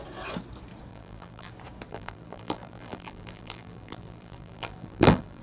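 Handling noise from a cardboard case of trading-card packs: scattered faint clicks and rustles, then a louder knock about five seconds in and a softer one just after, as a hand reaches into the box.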